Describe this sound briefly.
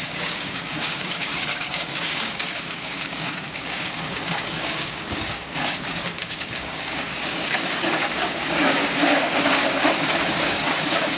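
Pressure washer jet spraying a cattle lorry's steel loading ramp and gates.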